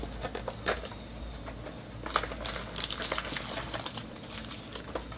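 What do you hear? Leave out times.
A cardboard trading-card hobby box being opened and its foil-wrapped card packs handled.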